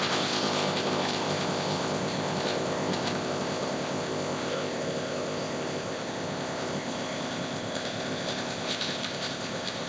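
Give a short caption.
Flight Design CT microlight's Rotax engine and propeller running steadily at approach power, heard from inside the cockpit with airflow noise.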